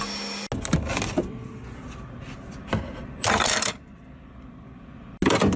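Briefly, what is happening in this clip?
Freshly 3D-printed plastic frame parts being handled and removed from the printer: a run of sharp clicks, snaps and clattering knocks on a wooden desk.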